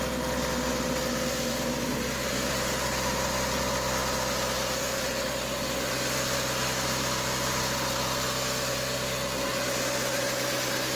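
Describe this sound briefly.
Electric jitterbug sander bolted to a bucket sifter, switched on and running steadily, shaking coarse blasting media through the screen. It makes a loud, constant buzzing hum that starts abruptly.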